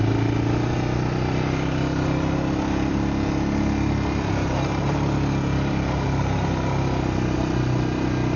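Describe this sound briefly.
ATV engine running steadily while riding, its note shifting slightly a couple of times, with a hiss of wind and trail noise over it.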